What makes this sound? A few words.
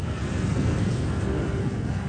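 vehicle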